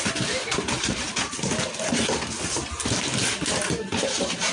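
Cardboard box flaps and packing being pulled open and handled by hand: an irregular run of taps, scrapes and rustles.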